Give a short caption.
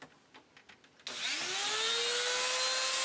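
Small metallic clicks as a bit is fitted into a flexible-shaft rotary tool.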